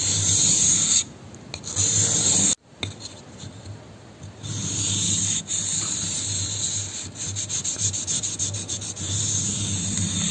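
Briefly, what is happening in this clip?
Steel blade of a Fiskars grafting knife being rubbed on a wet 5000-grit Samura whetstone, a rasping scrape in repeated strokes.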